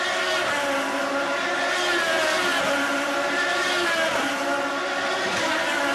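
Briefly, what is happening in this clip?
Several IndyCar race cars' Honda 3.5-litre V8 engines running at high revs at once, their overlapping notes rising and falling in pitch as the cars accelerate, shift and pass.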